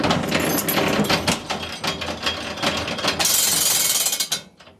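Old streetcar rattling and clattering, followed by a burst of air hiss from its air brake valve about three and a half seconds in. The sound dies away just before the end.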